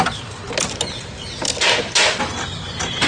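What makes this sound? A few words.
wrench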